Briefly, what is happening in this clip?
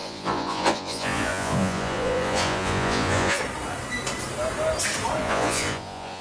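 Machinery of an automated tyre-mounting station on a car assembly line: a steady hiss with scattered clanks and clicks.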